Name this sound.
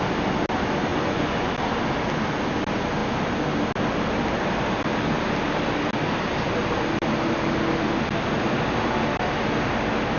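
traffic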